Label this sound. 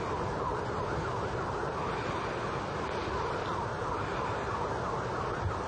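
outdoor ambience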